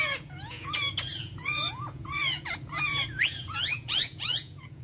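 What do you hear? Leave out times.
Indian ringneck parakeets chattering and squawking: dense bouts of short, sharp, sliding high-pitched calls, broken by brief lulls.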